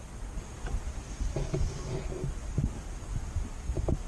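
Low rumble with soft, dull thumps and knocks from handling aboard a kayak, the loudest a little under three seconds in.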